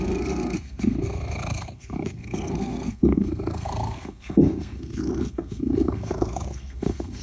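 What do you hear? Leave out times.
Domestic orange tabby cat purring contentedly under head scratches, the purr swelling and fading with each breath.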